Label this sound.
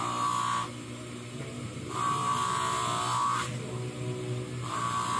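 grinding wheel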